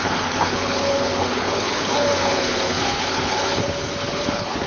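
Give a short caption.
Tracked excavators' diesel engines running as they dig: a steady engine drone with a whine that comes and goes.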